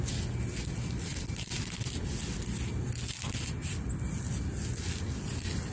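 Leaves and stems rustling and tearing as gloved hands part a clump of clover and weeds and a knife cuts cat's ear (false dandelion) plants at the base, with a couple of brief crackling tears near the middle. A steady low hum underneath.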